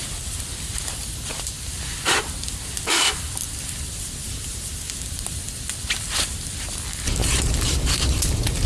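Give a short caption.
Wood campfire crackling.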